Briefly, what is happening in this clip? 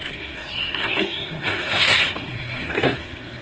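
Fresh banana leaves rustling and crackling as they are handled and torn apart by hand.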